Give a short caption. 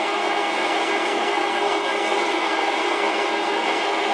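Small metal lathe running steadily with its gear whine, turning the steel arbor as the tool takes a cut over its damaged surface.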